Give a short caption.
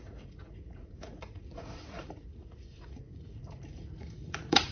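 A plastic rocker switch being pried out of an electric pressure washer's plastic housing by hand: scraping and rubbing of plastic with several sharp clicks.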